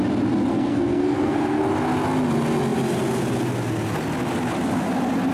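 A pack of pro stock dirt-track race cars runs hard through a turn, their V8 engines loud and steady, with several engine tones overlapping and sliding in pitch as the cars pass.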